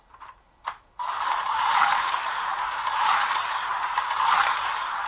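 TCR slot car running on the track, its small electric motor and gears whirring. The sound starts suddenly just after a click about a second in, then swells and fades roughly every second and a half as the car laps.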